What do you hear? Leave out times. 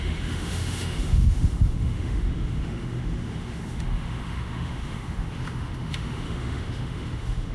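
Wind buffeting the microphone: an uneven low rumble that rises and falls in gusts.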